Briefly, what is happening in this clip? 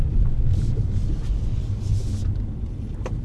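Toyota GR86's 2.4-litre flat-four boxer engine heard from inside the cabin.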